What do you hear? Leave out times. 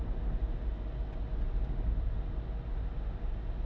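Car cabin noise while driving on a wet road.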